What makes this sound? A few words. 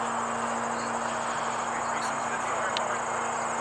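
cricket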